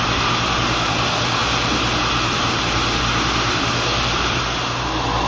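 Steady background drone with a low, constant hum underneath, like building ventilation or air-handling equipment running; it holds unchanged throughout.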